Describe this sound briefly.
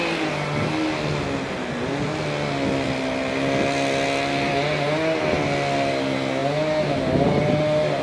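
A small engine runs for the whole stretch, its speed and pitch rising and falling unevenly.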